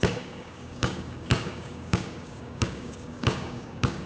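Basketball dribbled on a concrete court: a steady run of about seven bounces, just under two a second.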